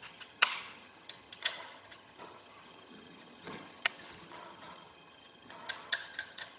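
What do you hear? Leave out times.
Irregular small metallic clicks and taps from a wing nut, washer and bolt being handled and fitted on the aluminium bracket and grid of a TV aerial, some taps with a brief metallic ring.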